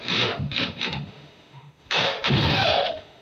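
Corded electric drill driving a black drywall screw into Hardiflex fiber cement board in several short trigger bursts, the motor's pitch falling as each burst ends; the longest and loudest burst comes about two seconds in, as the screw head sinks into the board.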